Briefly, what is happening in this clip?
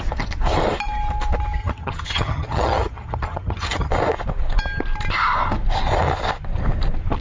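Close-up slurping of noodles and chili broth from a metal pot, about half a dozen loud slurps. Between them, chopsticks clink lightly against the pot.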